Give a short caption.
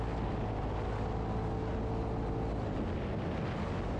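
UTV engine running steadily at speed on a dirt track.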